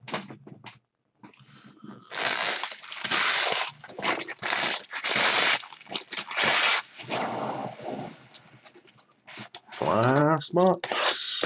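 Plastic packaging crinkling and tearing in a run of short bursts, then a brief rising vocal sound near the end.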